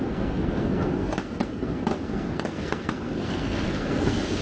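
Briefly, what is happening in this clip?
Aerial fireworks going off in a continuous barrage of bangs and crackling, with louder bursts now and then.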